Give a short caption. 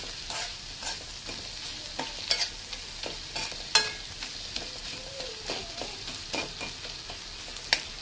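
Sliced onions and green chillies sizzling in oil in a metal karahi, a steady frying hiss.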